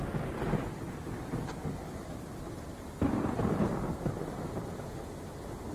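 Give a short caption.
Recorded heavy rain with rolling thunder.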